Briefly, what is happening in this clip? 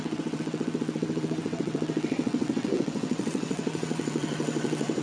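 A small engine running steadily at an even idle, a fast regular pulsing.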